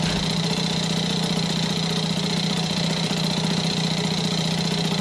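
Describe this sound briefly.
Small 3.5 hp two-stroke outboard motor running steadily at a low idle in a test tub, its propeller churning the water.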